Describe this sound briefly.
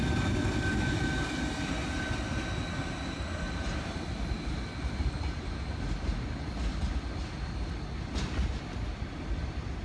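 Eight-car V set double-deck electric intercity train pulling out and accelerating away.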